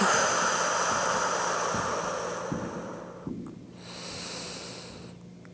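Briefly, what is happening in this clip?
A woman breathing deeply and audibly while she holds a pilates stretch.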